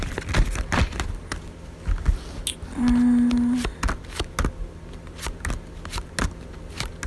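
A woman's brief, steady closed-mouth hum ('mmm') about two and a half seconds in, among scattered small clicks and taps.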